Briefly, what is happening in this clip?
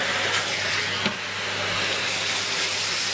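Numatic Henry cylinder vacuum cleaner running steadily with a constant hum while its floor nozzle is worked over carpet.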